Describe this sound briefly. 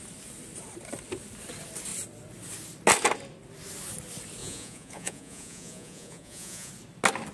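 Irregular sharp knocks and clatters, about a dozen.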